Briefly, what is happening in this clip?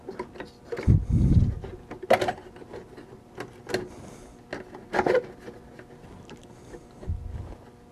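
Handling noises from a computer circuit board being set onto a metal chassis and seated: scattered clicks and taps, with a few dull thumps.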